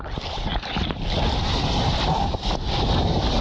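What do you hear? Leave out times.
Rushing water and wind buffeting an action camera on a surfboard as it rides a wave, with spray hitting the lens.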